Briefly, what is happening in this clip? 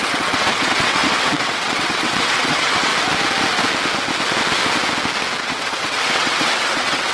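Firework fountains spraying sparks with a dense, steady crackling hiss.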